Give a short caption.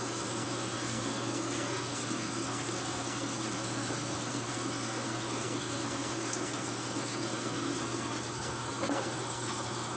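Bathroom sink tap running steadily while a face is rinsed with hands under it.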